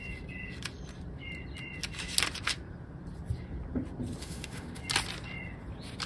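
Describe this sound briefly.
Pages of a printed book being turned, with a few short paper rustles and taps. Small birds chirp in short repeated runs in the background.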